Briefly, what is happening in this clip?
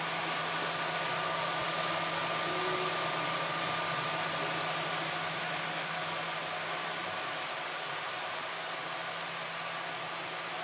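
3D printers running.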